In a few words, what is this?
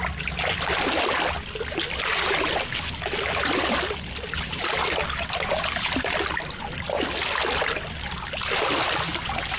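stream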